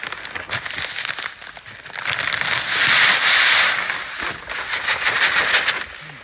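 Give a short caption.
Granular fertilizer pouring from a plastic sack into a spreader hopper: a crackling, rattling hiss of pellets, with the sack crinkling.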